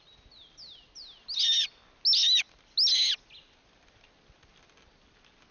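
A bird of prey calling: a few faint, falling chirps, then three loud, shrill calls about two-thirds of a second apart.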